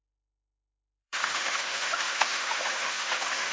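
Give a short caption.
Running river water in three separate stretches with dead silence between them.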